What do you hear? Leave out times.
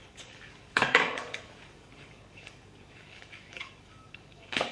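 Retail packaging of a pair of work gloves being handled and opened by hand.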